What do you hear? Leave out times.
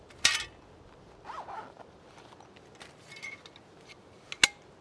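Short rasps, scrapes and rustles of something being handled.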